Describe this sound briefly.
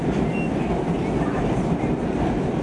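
Vintage R1–R9 subway train running through a tunnel: a steady, loud rumble of steel wheels on the rails, heard from inside the rear car.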